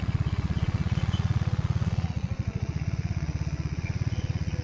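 ATV engine running steadily close by, a fast, even low pulsing that eases slightly after about two seconds.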